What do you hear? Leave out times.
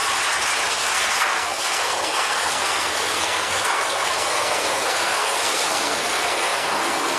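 Big Thunder Mountain Railroad mine-train roller coaster cars running along the track through a tunnel, a steady loud noise heard from a seat on the moving train.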